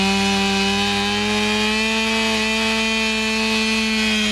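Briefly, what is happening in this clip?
Stihl 500i two-stroke chainsaw running at full throttle through a large oak trunk, its pitch dipping and recovering again and again as the bar loads up in the cut.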